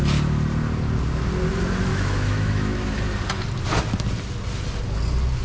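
An engine running steadily with a low, even hum, with a few sharp clicks over it, about half a second in and again past the middle.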